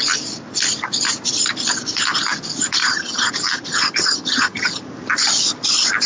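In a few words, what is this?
spray can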